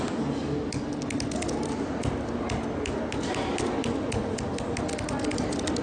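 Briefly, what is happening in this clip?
Apple Magic Keyboard with Touch ID being typed on.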